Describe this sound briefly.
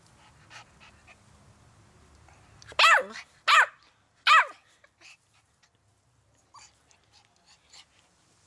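A 15-week-old Jack Russell–Chihuahua cross puppy barking.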